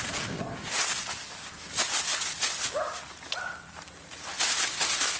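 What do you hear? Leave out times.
Footsteps crunching and rustling over grass and dirt.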